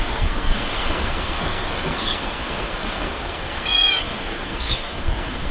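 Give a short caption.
Small songbirds calling at a feeder.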